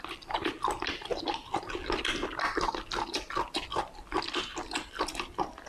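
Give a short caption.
Close-up chewing and biting of a cooked giant octopus tentacle: a string of quick wet smacks and crunchy clicks.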